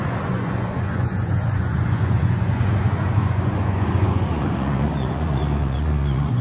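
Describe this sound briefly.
Steady low rumble of a motor vehicle engine close by.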